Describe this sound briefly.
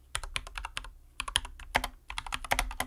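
Rapid, irregular tapping and clicking over a faint steady hum.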